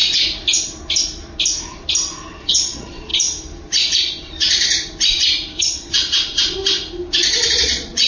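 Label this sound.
shrike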